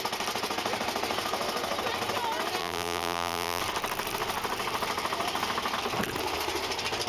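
Big Thunder Mountain Railroad mine-train roller coaster rattling along its track with a fast, steady clatter that does not let up.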